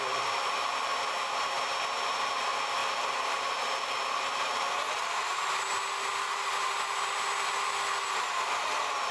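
Milwaukee 4204-1 magnetic drill press motor running, its whine rising in pitch about four and a half seconds in, holding, then falling back near the end as the speed potentiometer is turned with a small screwdriver in place of the broken-off speed dial.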